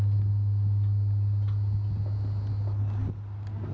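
A loud, steady low hum that drops away about three seconds in.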